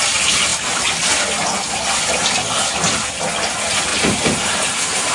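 Handheld shower head running in a bathtub, water spraying steadily onto a dog's coat and splashing into shallow soapy bathwater as the dog is rinsed.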